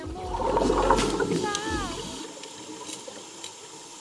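Muffled underwater noise during a scuba dive: a low rush of water for the first couple of seconds, then a steadier hiss, with a brief wavering tone near the middle.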